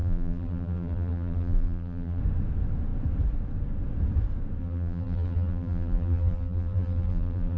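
Van driving at highway speed, heard from inside the cab: a steady low rumble of tyres on the road, engine and wind.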